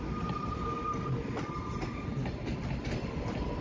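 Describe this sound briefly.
TRA EMU500 electric multiple unit running slowly into the station: steady rumble with wheels clicking over rail joints, and a high wheel squeal that comes and goes.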